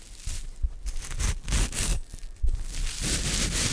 Sound effects > Objects / House appliances
Fabric side of sponge and fork
2025, Dare, Dare2025-08, Dare202508, Fabric, fork, FR-AV2, friction, NT5, Rode, rubbing, sponge, washing-dishes